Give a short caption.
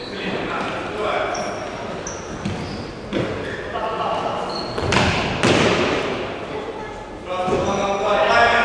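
Futsal ball being kicked and bouncing on a wooden sports-hall floor, with repeated sharp thuds, players shouting and short high squeaks of shoes on the floor, all echoing in a large hall.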